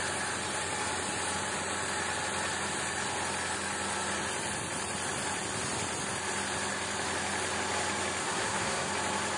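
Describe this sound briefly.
Band saw mill running and ripping a long teak board as it is fed through the blade: a loud, even sawing noise over a steady motor hum, unchanging throughout.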